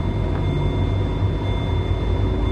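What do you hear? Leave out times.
Low, steady rumble of a car driving, heard inside the cabin.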